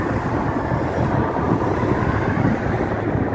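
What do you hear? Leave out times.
Wind buffeting the phone's microphone in an uneven rumble, over a steady wash of city road traffic.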